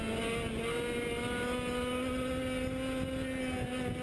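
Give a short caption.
Arisco 100cc two-stroke kart engine, direct drive with no clutch, pulling away.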